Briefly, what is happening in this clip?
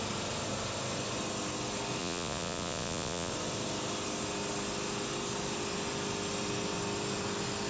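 Wood-Mizer LT70 bandsaw sawmill running under its diesel engine, the band blade sawing boards off a hardwood cant with a steady, loud hiss over the engine drone. The hiss thins briefly a few times.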